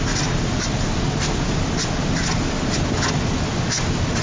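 Felt-tip marker drawing on a sheet of paper: faint, short scratchy strokes, about two or three a second, as small circles and connecting lines are sketched, with one louder stroke about four seconds in.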